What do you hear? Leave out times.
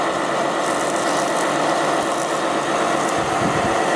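Radio-controlled fire trucks running together: a steady mechanical drone with a constant whine, in which their engines or onboard water pumps keep going without a break.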